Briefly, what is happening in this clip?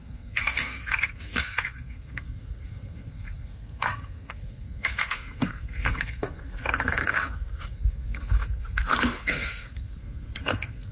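Plastic macaron-shaped makeup compacts clicking and clacking as they are twisted apart and handled, with short scrapes and crumbling of powder makeup in a glass dish. The sounds come irregularly, a few at a time with quiet gaps between.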